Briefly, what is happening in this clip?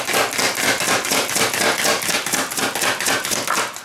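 A tarot deck being shuffled by hand.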